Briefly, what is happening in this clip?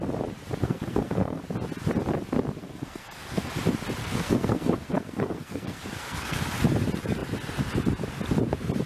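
Strong storm wind gusting across the camera microphone.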